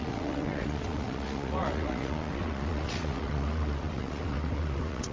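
Steady low hum of refrigerated frozen-drink dispensers and store coolers running, with faint voices in the background.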